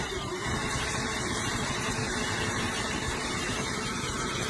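Sportbike engine held at high revs during a burnout, its rear tyre spinning on the pavement; a dense, steady noise.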